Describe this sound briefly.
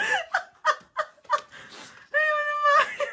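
A person laughing in quick, breathy bursts.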